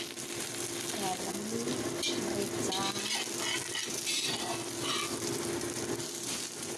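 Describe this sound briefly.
Enoki mushroom and egg patty sizzling in hot oil in a wok. Short clicks and scrapes against the pan are scattered throughout.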